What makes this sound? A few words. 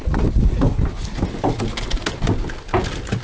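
fish flapping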